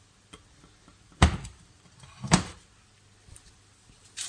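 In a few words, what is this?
kitchen knocks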